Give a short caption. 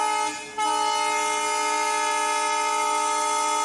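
Diesel locomotive's air horn sounding.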